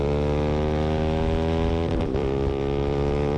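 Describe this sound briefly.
Motorcycle engine at full throttle, heard from a camera mounted on the bike.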